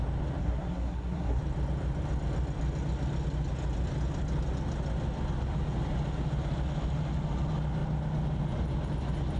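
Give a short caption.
Steady low hum of a Volkswagen's engine running at slow, near-idle speed, heard from inside the car.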